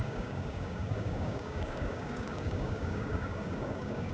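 ATR 72 turboprop airliner climbing out just after takeoff, its two engines and propellers at takeoff power making a steady low drone.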